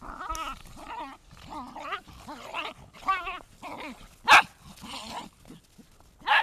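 A dachshund and a Rottweiler wrestling, with repeated short growling and snarling calls. There are two loud, sharp barks, one about two-thirds of the way in and one near the end.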